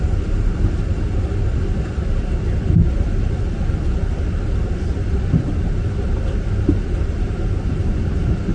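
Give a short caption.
Steady low cabin rumble of a Boeing 777-200 parked at the gate, heard from a window seat.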